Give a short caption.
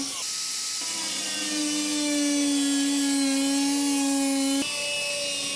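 High-speed power cutting tool whining as it cuts into the rust-damaged steel body panel along a scribed line, cutting out the section for a patch. The whine sags in pitch as the wheel bites and breaks off and picks up again a few times.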